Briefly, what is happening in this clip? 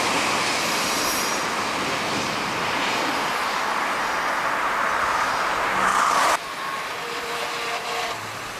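Two-car Ichibata Electric Railway 3000 series electric train, a former Nankai 21000 series, passing by with its wheels clattering over the rail joints.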